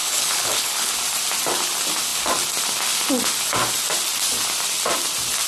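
Fried rice and ribeye steak sizzling on a flat-top griddle, with a utensil scraping and tapping the griddle as the rice is stirred and tossed. A sharp click about five and a half seconds in is the loudest sound.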